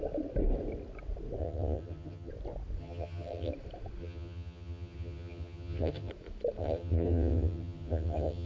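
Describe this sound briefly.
Muffled underwater water noise picked up inside a camera housing: irregular swishing and gurgling surges with low rumbling knocks.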